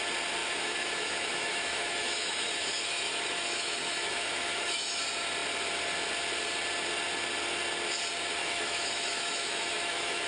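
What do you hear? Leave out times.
Benchtop table saw running with a steady motor whine while a plexiglass sheet is fed through the blade.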